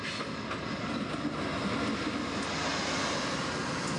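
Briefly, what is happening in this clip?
Freight train cars rolling past on the rails.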